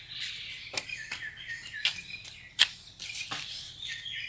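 Birds chirping in the background, with several sharp clicks in between, the loudest about three seconds in.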